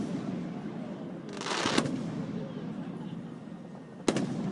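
Fireworks aerial shells bursting: a sharp boom at the start, a short hiss ending in a crack about two seconds in, and another loud boom with a rolling echo near the end.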